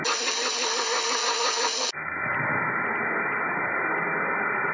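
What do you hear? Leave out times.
A 60,000 psi abrasive waterjet cutting head piercing a ballistics-gel hand: a loud, steady hiss of the high-pressure jet, with garnet abrasive fed into the stream. The hiss changes abruptly in tone several times.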